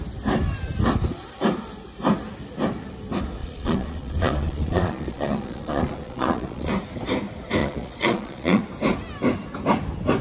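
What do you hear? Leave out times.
Steam locomotive starting a train away: a steady hiss of steam.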